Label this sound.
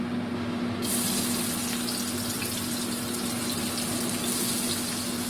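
frying food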